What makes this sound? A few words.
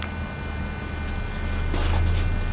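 hum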